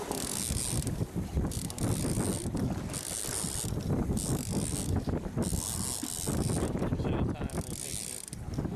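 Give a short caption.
Conventional boat reel being cranked against a heavy halibut on the line.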